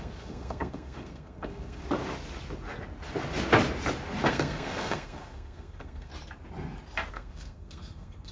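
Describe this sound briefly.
Wooden crib parts being unpacked from a cardboard box: the wooden rails and slats knock against each other and the box, and the cardboard and protective wrapping rustle.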